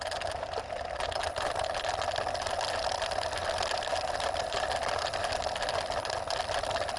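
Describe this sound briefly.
Mountain bike descending a gravel track: the rear freehub buzzes steadily while the bike coasts, over tyre rumble on the loose gravel, with scattered ticks of stones and rattles.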